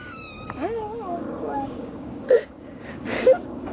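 A young child whimpering and crying softly after a fall, in high, wavering sobs that trail off after about two seconds. A short knock and a brief noisy burst follow near the end.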